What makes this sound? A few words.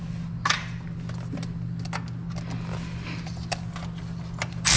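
power tool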